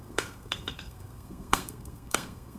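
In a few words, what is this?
hammer on anvil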